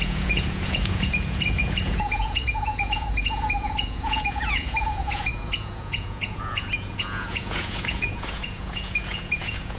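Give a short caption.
Forest ambience of birds and insects.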